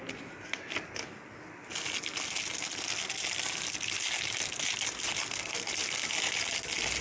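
Clear plastic wrapper crinkling as it is pulled open off a contact lens case: a dense run of crackles that starts about one and a half seconds in. A few light clicks come before it.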